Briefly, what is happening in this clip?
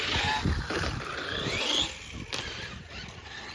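Brushless electric RC monster trucks (Traxxas Stampede 4x4) driving on concrete: the motor whine rises and falls as they throttle up and off, over tyre noise on the pavement. A few sharp knocks come from the trucks hitting and landing on the ramps.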